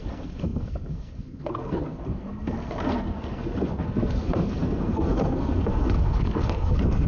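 Water lapping against a plastic fishing kayak's hull with wind buffeting the microphone, the wind rumble growing stronger in the second half. Scattered light knocks and clicks, with one sharper knock about five seconds in.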